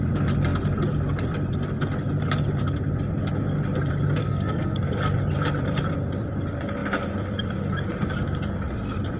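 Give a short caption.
Hitachi mini excavator's diesel engine running steadily under working load, with frequent metallic clanks and rattles from the bucket, arm and tracks as it works the soil.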